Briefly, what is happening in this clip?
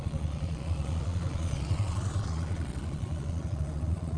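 Motorbike engine running steadily with road and wind noise.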